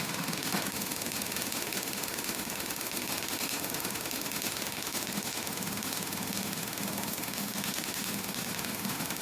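Small model steam engine with a brass flywheel, fed from a copper vertical boiler, running: a faint, fast, uneven ticking of its strokes and exhaust puffs over a steady hiss.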